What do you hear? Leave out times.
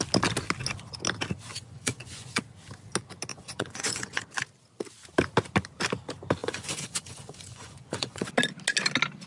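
Pieces of broken terracotta tile and stones clinking and clacking against each other as they are set down and shifted by hand, many sharp clinks in uneven clusters.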